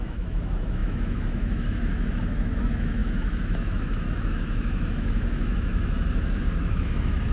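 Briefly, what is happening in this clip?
Steady low rumble of a snowbound city street with traffic.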